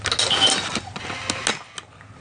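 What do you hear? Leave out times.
Light clicks and taps as a coin is set on the lid of a battery-operated Tora cat coin bank.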